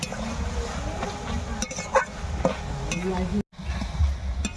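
Metal spatula stirring thick chalta pickle in a metal wok, scraping and clinking irregularly against the pan, with a light sizzle of frying underneath.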